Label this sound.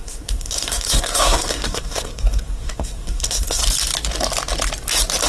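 card pack wrapper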